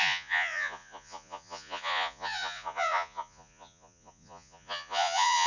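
Gamecock roosters crowing, with clucking in between; the longest crow comes near the end.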